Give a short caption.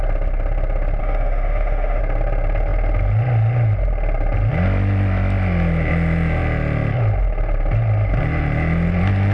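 Dirt bike engine running hard along a trail, its revs climbing and dropping again and again through two stretches of the ride, with steadier running in between. Heard close up from the bike's rear fender, under constant wind and rattle.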